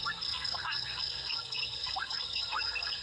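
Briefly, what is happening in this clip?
Night chorus of frogs: many short rising calls overlapping one another, over a steady, high, pulsing trill.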